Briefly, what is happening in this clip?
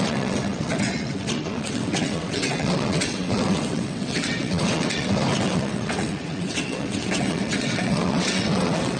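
Passenger train coaches rolling past, their steel wheels clattering steadily over rail joints and points as the train crosses from one track to another.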